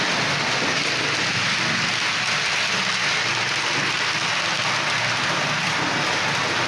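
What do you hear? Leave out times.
H0-scale model freight train, a Vectron electric locomotive hauling tank wagons, running along layout track.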